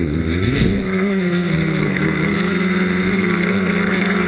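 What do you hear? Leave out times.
FW450 quadcopter's electric motors and propellers buzzing at a steady pitch, heard from the onboard camera.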